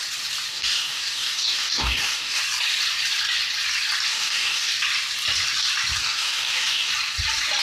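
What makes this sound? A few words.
frying pan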